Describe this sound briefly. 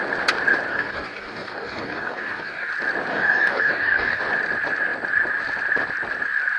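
Mountain bike descending a gravel trail at speed: tyres rumbling over dirt and loose stones, with wind and rattle, under a high buzzing tone that wavers in pitch.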